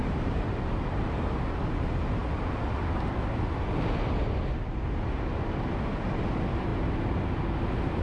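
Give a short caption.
Wind rushing over the helmet-camera microphone, with road noise, while riding an electric motorcycle at speed.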